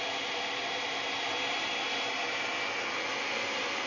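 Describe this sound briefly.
CNC Tensilkut III router spindle running at high speed while its two-flute bit mills a tensile specimen out of a poplar board: a steady, loud, high-pitched whir with cutting noise.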